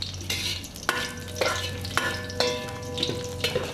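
Metal spoon scraping and knocking against a stainless steel pot while scooping sautéed shallots, garlic and green chilies out of sizzling oil. Each of several knocks leaves a short metallic ring over the sizzle.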